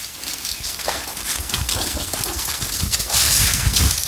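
Heavy paws of a Great Dane and a Great Dane mix crunching and thudding on ice-crusted snow as the dogs romp and run. The footfalls are irregular and grow louder and busier over the second half.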